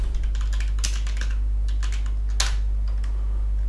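Typing on a computer keyboard to enter a short command. A quick run of keystrokes comes in the first second and a half, then a single louder keystroke about two and a half seconds in as the command is entered. A steady low hum sits underneath.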